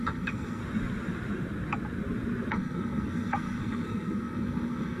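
Steady low hum of a fire engine running, with a handful of scattered sharp ticks.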